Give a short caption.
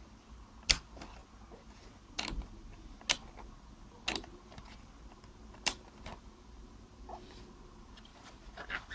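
Hard plastic clicking as a 3D-printed PLA cigarette case is handled.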